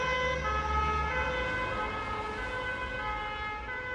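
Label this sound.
ambulance siren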